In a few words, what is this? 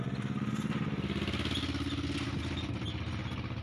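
truck engine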